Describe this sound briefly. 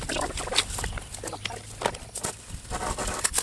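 Steel chain clinking and rattling in many small irregular clicks as it is handled and wrapped around a wooden fence brace post, to anchor the chains for a fence stretcher.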